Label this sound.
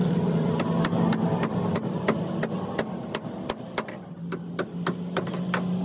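hammer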